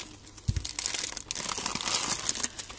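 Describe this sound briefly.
Scissors snipping through a plastic courier mailer bag, with the plastic crinkling and rustling as the parcel is opened and the bubble-wrapped bottle is handled.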